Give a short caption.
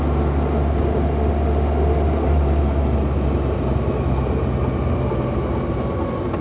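Car heard from inside the cabin while driving: a steady low engine drone with a distinct whine from the gearbox, a high tone that slides up and down in pitch with road speed.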